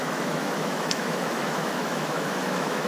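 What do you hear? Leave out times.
Steady rush of water from a spillway.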